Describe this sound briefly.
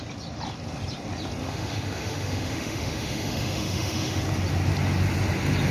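Toyota Corolla police patrol car driving up and pulling in to a stop, its engine hum growing louder as it nears.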